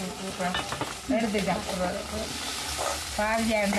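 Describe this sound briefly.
Seasonings frying in hot oil in a metal pan, stirred and scraped with a metal spatula.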